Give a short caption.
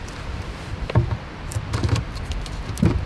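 Axe knocking a round log rung into place against an upright pole: a series of sharp wooden knocks.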